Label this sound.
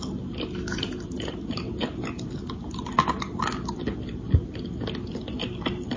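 chewing clay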